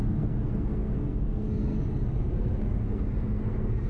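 Road noise inside a car cruising on a highway: a loud, steady low drone of tyres and engine.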